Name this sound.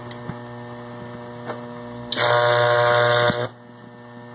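transformer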